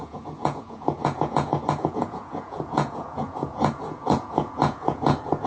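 A pump dispenser of nail liquid being pressed over and over to draw the liquid up, giving a fast run of small plastic clicks, about four a second.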